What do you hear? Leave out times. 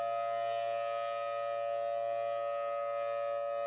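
Federal Signal Thunderbolt 1000AT outdoor warning siren sounding its steady Alert signal: two close pitches held together without rising or falling. The horn rotates, so the loud tone swells and eases gently.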